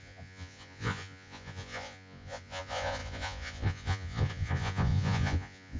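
Small wooden box being handled on a cutting mat: light scraping and rubbing of a glue brush inside it, then a quick run of wooden knocks and taps over about two seconds as the box is turned and pressed down.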